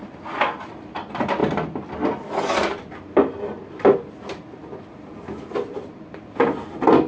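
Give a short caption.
Plastic aquarium lid being handled and fitted onto the glass tank: a string of irregular knocks, clunks and scrapes.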